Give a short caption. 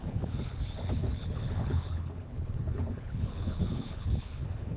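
Strong wind buffeting the microphone over a choppy sea, a heavy steady rumble.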